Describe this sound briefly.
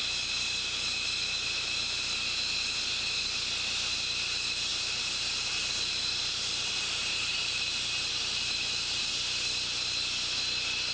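Steady high-pitched whine and rush of F-15 fighter jet engines running at idle on the ramp.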